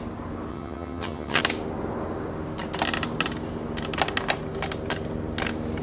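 Scattered light clicks and taps, some in short clusters, over a steady low hum.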